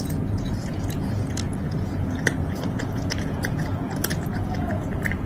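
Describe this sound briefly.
A cat chewing dry cat treats: faint, irregular crunches and small clicks. A steady low hum runs underneath.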